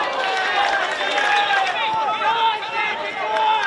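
Several voices shouting at once at a football match, from players and spectators around the pitch, with a few short knocks among them. The shouting drops away near the end.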